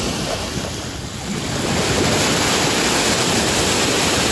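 Small surf waves breaking and washing onto a sandy beach, swelling a little about two seconds in, with wind rumbling on the microphone.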